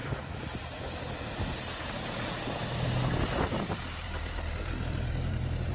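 Land Rover Series engine running steadily as it drives through floodwater, the tyres throwing up splashing water. It grows loudest as it passes close by about three seconds in, then runs on with a steady low hum as it drives away.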